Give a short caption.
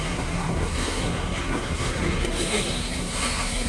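Loaded grain train's covered hopper cars rolling past, a steady rumble and clatter of steel wheels on the rails.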